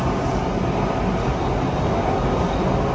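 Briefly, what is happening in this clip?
Inside a BTS Skytrain electric metro car running along the elevated track: a steady low rumble of wheels on rail, with a thin whine from the motors over it.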